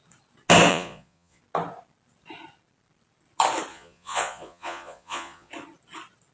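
Close-miked eating sounds: one loud crunch about half a second in, then steady chewing and lip-smacking at about two a second from the middle on.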